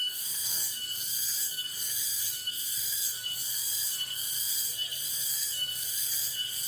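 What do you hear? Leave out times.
Chorus of forest insects.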